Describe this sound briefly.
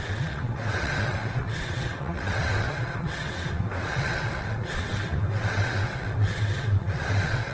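Film soundtrack.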